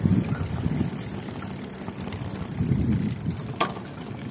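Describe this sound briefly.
Uneven low rumble of wind and road noise while riding a bicycle, with scattered sharp clicks and rattles.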